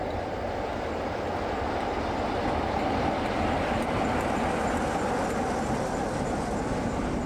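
British Rail Class 47 diesel locomotive passing close by with a train of vans: a steady rumble of engine and wheels on the rails, growing a little louder midway as the locomotive draws level.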